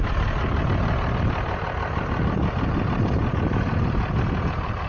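1995 Dodge Ram 2500's 5.9 L 12-valve Cummins diesel engine idling with a steady low sound.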